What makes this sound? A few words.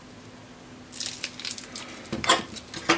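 plastic cases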